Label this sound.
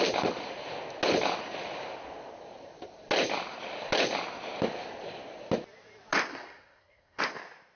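gunshot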